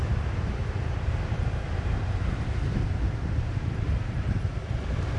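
Steady wind rumble buffeting the microphone on a moving motorbike, with the noise of the ride underneath.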